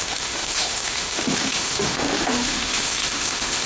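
Small river fish frying in hot oil in a wok, sizzling steadily with frequent sharp crackles and spits.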